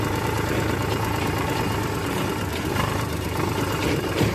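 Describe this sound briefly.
A tractor's diesel engine running steadily while the tractor is driven, heard close from the driver's seat.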